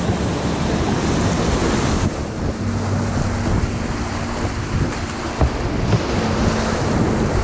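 Rushing whitewater churning and splashing around a canoe running a rapid, with wind buffeting the camera microphone.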